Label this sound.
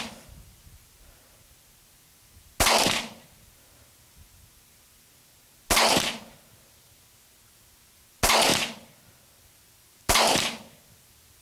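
rifle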